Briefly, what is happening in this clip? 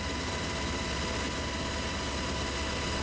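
Steady cabin noise inside a UH-60 Black Hawk helicopter in flight: a deep drone with a high, steady whine of several tones over it.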